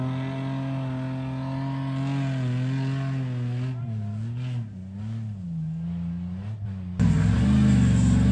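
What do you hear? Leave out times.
Off-road 4x4's engine running under load, its revs rising and falling.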